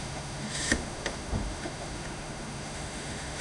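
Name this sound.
marking knife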